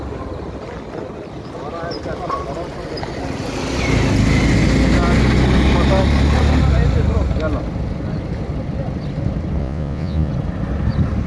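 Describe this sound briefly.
Street traffic noise, with a car passing close by.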